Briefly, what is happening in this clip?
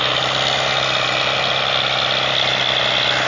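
Tractor diesel engines of a Belarus 510 and an MF 375 pulling a heavily loaded sugarcane trolley together.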